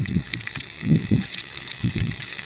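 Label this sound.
water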